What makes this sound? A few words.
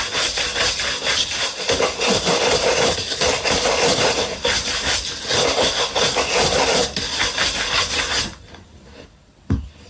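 shoe brush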